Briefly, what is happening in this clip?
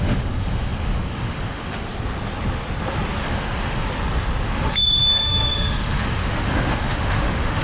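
Wind rushing over the microphone of a moving bicycle, a steady low rumble.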